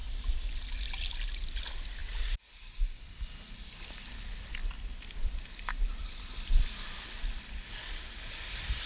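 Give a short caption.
Wind rumbling on the microphone over shallow surf water sloshing.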